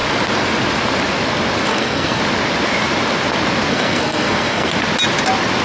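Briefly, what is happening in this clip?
A steady hiss of background noise.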